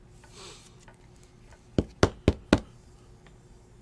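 Four quick sharp knocks about a quarter second apart: a card in a rigid plastic top loader tapped against the table to seat it. A faint sliding rustle comes just before, as the card goes into the holder.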